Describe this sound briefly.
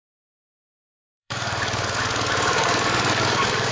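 Kohler K-241A 10 hp single-cylinder engine of a Cub Cadet 107 garden tractor running under load while plowing snow.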